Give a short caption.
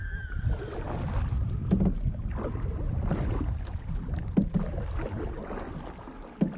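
Canoe on the water, with scattered hollow knocks of paddles and gear against the hull, over a low wind rumble on the microphone.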